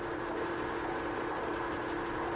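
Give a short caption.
Steady room hum with a few constant tones, under the faint scrubbing and dabbing of a wool dauber spreading dye on a small leather key chain over paper towels.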